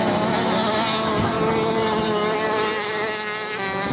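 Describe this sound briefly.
Several off-road racing motorcycles running at once on a sand track, their engines revving up and easing off as they race round the course.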